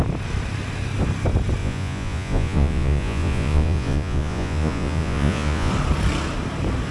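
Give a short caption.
Wind rushing over an action camera's microphone on a moving motor scooter, over the steady rumble of the scooter's engine and tyres on the road.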